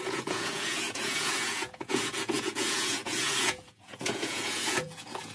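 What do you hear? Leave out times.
Sandpaper rubbed by hand along the edge of a wooden shelf, smoothing the edge left by chiselling off its front lip.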